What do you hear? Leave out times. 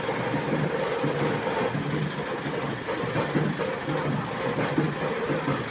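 An engine running steadily close by: a continuous low drone under dense street noise.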